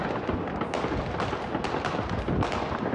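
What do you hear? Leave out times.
Many fireworks going off at once all around: a dense, unbroken crackle of bangs and pops from rockets bursting.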